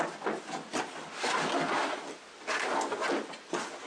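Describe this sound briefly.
Cardboard box rustling and scraping as a skate ramp is slid out of it by hand.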